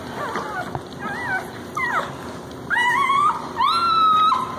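Newborn puppies whining: a run of high, thin cries that rise and then hold, several in a row, the longest and loudest near the end.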